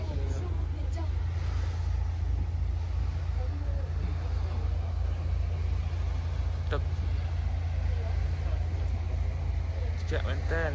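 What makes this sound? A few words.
boat engine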